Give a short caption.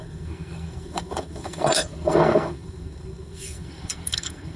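Scattered small metallic clicks and clinks of a screwdriver working the Torx screws of a hard drive being taken apart, with parts knocking together.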